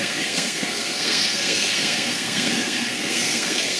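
Steady background hiss of room tone, even and unchanging, with no distinct event.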